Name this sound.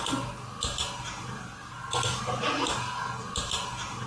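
computer mouse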